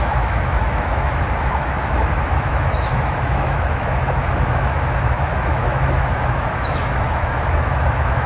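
Steady low outdoor background rumble with a faint hum, and two faint short high chirps about two and a half and six and a half seconds in.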